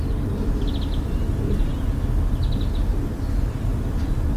all the mornings of the ... - mar 24 2013 sun